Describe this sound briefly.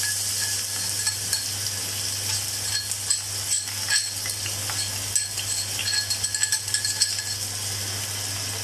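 Chopped vegetables sizzling in hot oil in a metal kadai while a flat metal spatula stirs them, scraping the pan and clinking against it a few times. A steady low hum runs underneath.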